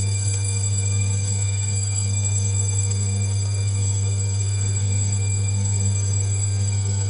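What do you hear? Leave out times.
Electric bell ringing continuously inside a glass bell jar over the steady low hum of a vacuum pump.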